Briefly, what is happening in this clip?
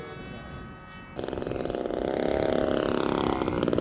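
Radio-control model airplane engines. First a distant, steady engine drone.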